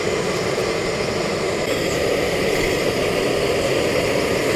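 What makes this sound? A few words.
insect and cookware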